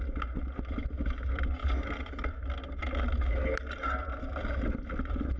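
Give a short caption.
Steady wind buffeting on an action camera mounted on a mountain bike's suspension fork, with the front tyre rumbling over a dirt trail. Frequent short knocks and rattles come through as the fork takes bumps.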